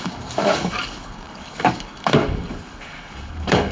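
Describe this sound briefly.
A series of sharp knocks and clunks from hands working on a Craftsman LT1000 lawn tractor's engine and its parts, with softer handling noise between them.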